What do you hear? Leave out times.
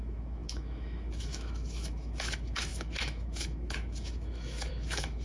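Deck of tarot cards being shuffled by hand: a quick, irregular run of card flicks and snaps.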